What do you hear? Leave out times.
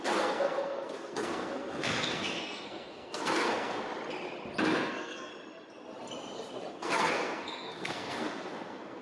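Squash rally.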